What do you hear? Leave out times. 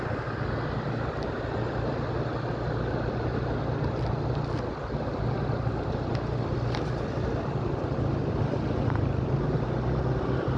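A vehicle's engine running steadily under way, with road and wind noise, heard from on board. The low engine hum shifts slightly in speed now and then.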